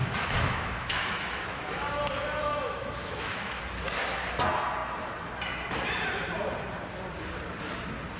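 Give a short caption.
Ice hockey game in play in an echoing rink: sticks and puck clacking and banging against the boards.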